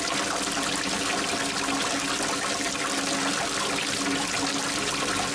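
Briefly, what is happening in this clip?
Steady trickling, running water, an even rush with no breaks, with a faint steady hum underneath.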